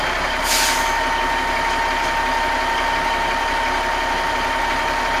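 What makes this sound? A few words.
semi truck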